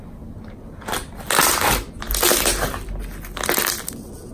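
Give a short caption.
Thick pink slime, full of sprinkles and charms, being stretched, pulled and squeezed by hand, making sticky squishing noises. These come in short bursts.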